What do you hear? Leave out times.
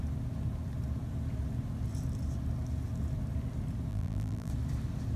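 Steady low background hum, with a few faint scattered clicks.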